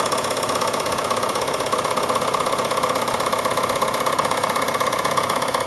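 Stepper motors from salvaged DVD drives driving a homemade laser engraver's carriage: a steady buzzing whine with a fast stepping rhythm. It cuts off sharply near the end as the engraving finishes.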